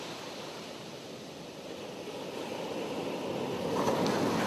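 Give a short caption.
Sea water washing in slow swells.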